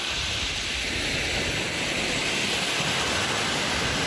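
Steady rush of surf on a sandy beach, with wind rumbling on the microphone; the rush swells slightly toward the middle.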